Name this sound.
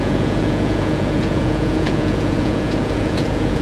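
motorhome engine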